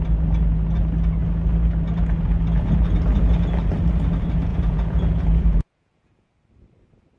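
Jeep Wrangler's engine and road noise while driving on a dirt road, a loud steady drone with a strong low hum. It cuts off abruptly about five and a half seconds in.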